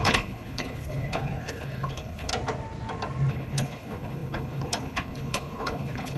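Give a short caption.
Irregular metallic clicks and taps of a wrench working on the steel frame of a homemade bandsaw sawmill's carriage.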